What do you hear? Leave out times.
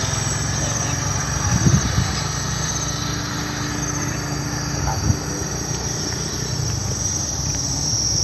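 Steady high-pitched insect chirring, like crickets, over a low rumble of wind on the microphone.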